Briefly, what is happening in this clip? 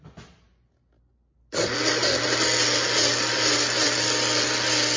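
Mainstays personal blender's motor running steadily, chopping pomegranate in the cup.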